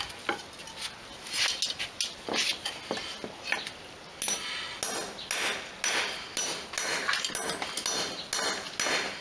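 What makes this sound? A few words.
hammer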